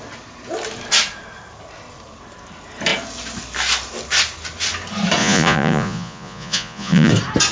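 Metal clinks and scrapes as ribs are set into a stainless steel rib rack standing on the grate of a Weber charcoal kettle grill, then a louder clatter near the end as the enamelled steel lid is put on the kettle.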